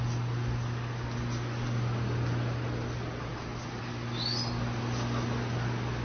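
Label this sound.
hum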